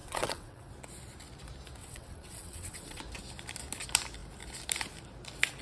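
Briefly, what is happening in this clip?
White wrapping paper crinkling and rustling as it is unfolded by hand from around a box.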